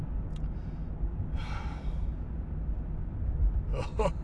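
Car cabin running noise, a steady low rumble of engine and road while driving. A breath is heard about two seconds in, and a man's voice briefly near the end.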